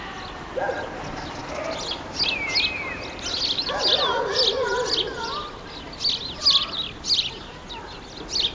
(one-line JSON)
{"title": "Imsouane, Maroc - Birds in Imsouane", "date": "2020-12-27 12:06:00", "description": "Birds in Imsouane, Zoom H6", "latitude": "30.85", "longitude": "-9.82", "altitude": "32", "timezone": "Africa/Casablanca"}